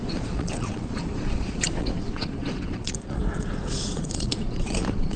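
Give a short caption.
A person biting into and chewing crispy breaded fried food, with scattered crunches.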